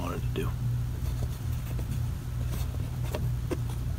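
Low, steady electrical hum from the keyboard recording rig, with a few faint clicks in the second half and a brief faint voice-like sound in the first half-second.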